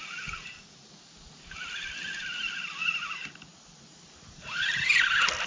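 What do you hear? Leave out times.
Fishing reel being cranked in four spells, its gears whining with a pitch that rises and falls with the cranking speed.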